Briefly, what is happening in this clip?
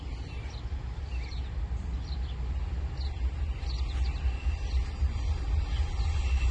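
Distant approaching freight train: a low rumble that grows steadily louder.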